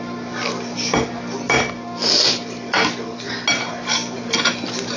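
Metal fork and knife on a ceramic dinner plate while cutting grilled chicken: several sharp clinks about a second apart, with a short scrape about two seconds in.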